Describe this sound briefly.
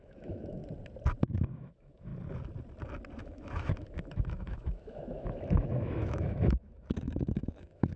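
Muffled underwater sound picked up by a GoPro in its waterproof housing: water swelling and easing around the case in a low rumble.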